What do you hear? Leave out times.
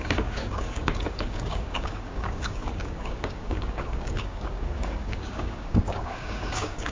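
Close-miked mukbang eating of spicy laksa noodles with octopus: wet chewing, biting and slurping of noodles, with many short clicks scattered throughout.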